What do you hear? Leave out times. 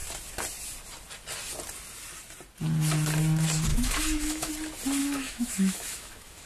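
Paper pages of a handmade journal rustling and flipping.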